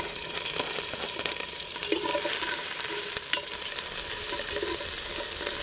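Chopped onion, bell pepper and long green chillies sizzling in hot oil in a large steel pot, stirred with a metal spoon that clicks and scrapes against the pot. The sautéing base has just gone into the oil.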